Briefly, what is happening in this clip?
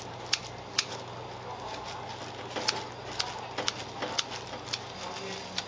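Rice sizzling on a hot stone plate as it crisps into nurungji (scorched rice crust) under a roasted chicken, over a steady low hum.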